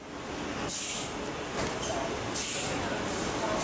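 Steady curbside traffic noise with a large vehicle's engine running close by, broken by several short hisses.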